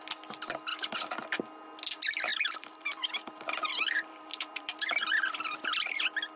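High-pitched chipmunk-like squeaking chatter with quick clicks, the sound of speech and handling noise played back fast-forwarded.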